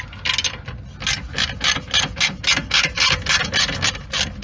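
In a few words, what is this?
ratchet wrench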